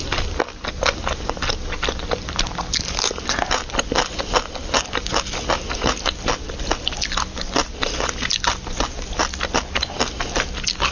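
Close-miked chewing and biting of roast chicken: a quick, uneven run of sharp crunches and mouth clicks.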